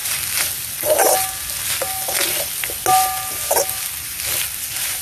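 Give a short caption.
A steel spoon stirring and scraping grated coconut with spices in a metal kadai, clinking against the pan several times so that it rings briefly.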